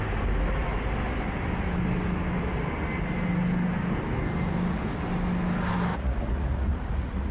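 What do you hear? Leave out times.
City street ambience.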